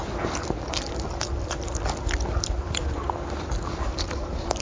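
A child chewing a mouthful of rice and fish-head curry eaten by hand, close up: a run of short, irregular mouth clicks and smacks.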